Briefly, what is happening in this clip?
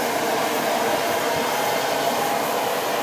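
Miniature steam locomotive venting steam in a steady, continuous hiss.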